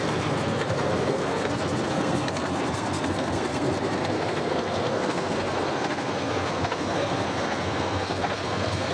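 A narrow-gauge steam train passing close by: a steady loud rush of noise with the clatter of its wheels on the rails.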